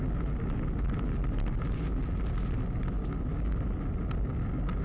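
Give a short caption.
Wind rushing over the microphone of an action camera on a bicycle ridden at speed. Under it run a steady hum and scattered clicks and rattles.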